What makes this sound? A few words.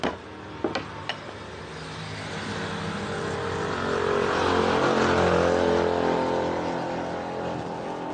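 vehicle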